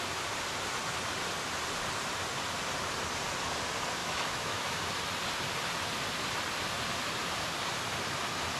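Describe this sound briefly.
Waterfall rushing: a steady wash of falling water that slowly grows louder.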